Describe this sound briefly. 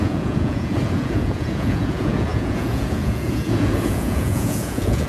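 Double-stack intermodal freight train's well cars rolling past close by: a steady, loud rumble of steel wheels on rail with clickety-clack, and a few brief high-pitched squeaks.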